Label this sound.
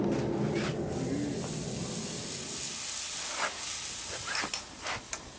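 horseshoe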